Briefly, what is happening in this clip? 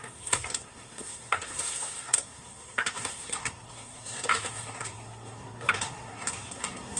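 Hydraulic floor jack being pumped by its handle to lift the front of a car by the subframe.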